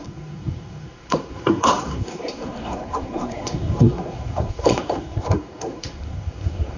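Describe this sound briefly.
Irregular clicks, knocks and clatters of sheet-metal panels and plastic parts being handled as an LG washer dryer is taken apart, with some sharper metallic taps in quick runs.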